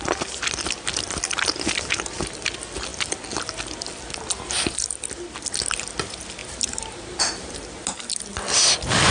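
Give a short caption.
Close-miked chewing of stir-fried instant noodles, with many wet mouth clicks and smacks.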